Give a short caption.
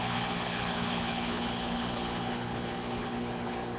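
Mercury 8 hp outboard motor running steadily under way on a small 8-foot boat, over a hiss of water and wind.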